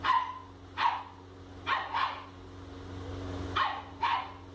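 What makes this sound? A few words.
puppy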